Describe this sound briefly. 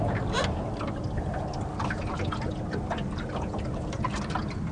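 Water lapping and trickling against a fishing boat's hull in irregular small splashes, over a low wind rumble on the microphone.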